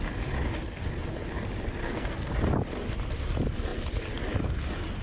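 Wind buffeting the microphone over the rumble and rattle of a Polygon Xquareone downhill mountain bike riding fast down a dirt singletrack. Its tyres run over the dirt with a few sharp knocks from bumps, about two and a half seconds in and again later.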